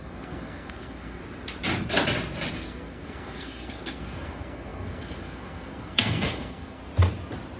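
Steel bed frame rails clanking and scraping against the floor of a box truck's cargo area as they are dragged and set down: a couple of knocks about one and a half seconds in, two more in the second half, and one near the end.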